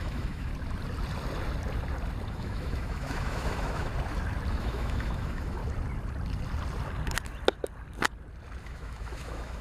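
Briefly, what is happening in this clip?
Steady low rumble of wind on the microphone over water lapping against the rocks of a breakwater.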